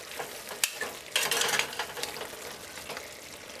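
Cow foot pieces sizzling in hot oil in a pressure cooker on a high flame, the hiss swelling in irregular surges, loudest about one and a half seconds in, with a sharp click a little before.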